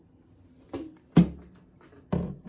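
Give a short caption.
Handling noise of small altar objects, a metal cup and handmade dolls, being picked up, moved and set down on a hard shelf: irregular knocks and taps with rubbing and rustling in between, over a faint steady hum.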